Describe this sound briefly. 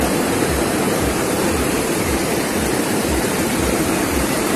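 Shallow mountain river rushing over rocks in rapids, a steady hiss of moving water.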